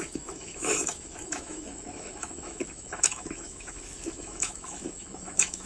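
Close-up mouth sounds of a man eating rice and curry by hand: chewing and wet lip smacks as irregular short clicks, with a longer noisy burst about half a second in.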